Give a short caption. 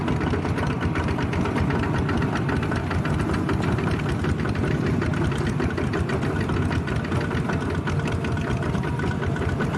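Two-wheel walking tractors' single-cylinder diesel engines running steadily, with a fast, even chugging.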